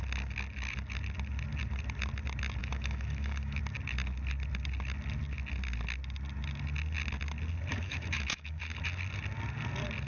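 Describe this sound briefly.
Polaris snowmobile engine running steadily while the sled is ridden, a loud, low, even drone with a hiss above it.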